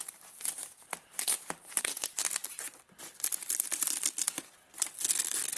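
Masking tape being peeled off in short tugs, with the foil-faced padded wrap it holds crackling and crinkling: a run of sharp crackles and ripping noises.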